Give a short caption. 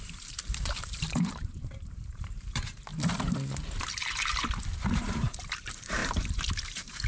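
A hand sloshing and splashing in a small pool of muddy water in a dug hole, feeling for fish, with irregular small knocks of soil and clods.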